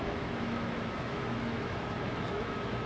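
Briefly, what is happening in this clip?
Steady hum and rush of a large indoor aquarium hall.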